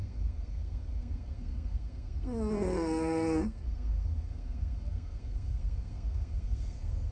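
Sleeping Chihuahua snoring: one long pitched snore about two and a half seconds in, lasting a little over a second, its pitch dipping at the start and then holding. A low steady rumble runs underneath.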